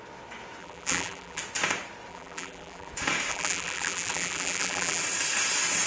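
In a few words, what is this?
welding arc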